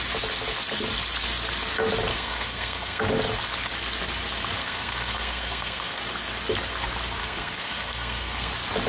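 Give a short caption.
Sweet potato slices deep-frying in hot oil in a pot, a steady sizzle, with a few sharp knocks of a wooden spatula against the pot as the slices are stirred and turned.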